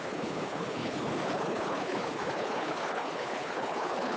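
Ocean surf: a steady, even wash of breaking waves.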